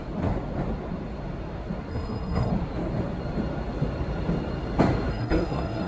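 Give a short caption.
MBTA Blue Line subway train (0700-series cars) pulling into an underground station, its rumble growing louder as it comes along the platform, with sharp clacks of the wheels over rail joints.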